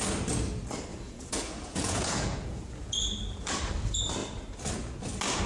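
Badminton play on a wooden gym floor: a series of sharp hits and thuds from rackets, shuttlecocks and footfalls, the loudest near the end. Two short high squeaks, typical of court shoes on the floor, come a little past halfway.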